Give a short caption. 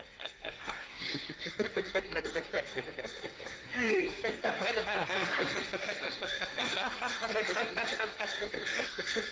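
Men laughing in rapid, rhythmic bursts.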